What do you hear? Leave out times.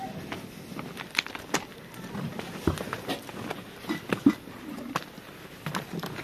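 Irregular clicks and crunches of footsteps on dry, stony ground, with brief faint voices between them.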